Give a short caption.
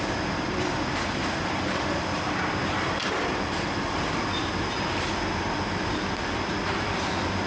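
Steady hum of room noise, with a few light knocks and handling sounds as a light meter's sensor is moved along a wooden ruler on carpet.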